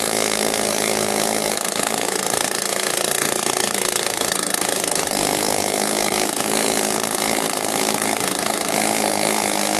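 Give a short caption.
Vintage two-stroke chainsaws running at full throttle, cutting steadily through a thick log. The engine note dips and recovers slightly as the chain bites.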